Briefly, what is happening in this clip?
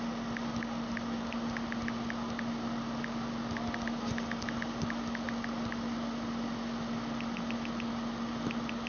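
Typing on a phone's touchscreen keyboard: quick, light ticks in irregular runs, one per key press, over a steady low hum.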